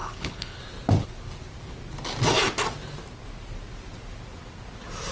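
Rustling of a winter jacket and gloves as they are handled. There is a single knock about a second in and a short burst of rustling a little after two seconds.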